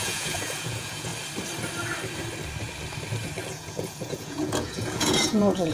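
Curry sizzling and hissing in an aluminium pot on a gas stove, the hiss fading over the first few seconds. Then a steel ladle stirs and clinks against the pot several times near the end.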